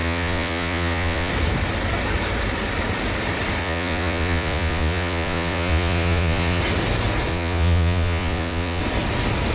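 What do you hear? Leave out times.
City bus diesel engines running in street traffic, a steady low rumble.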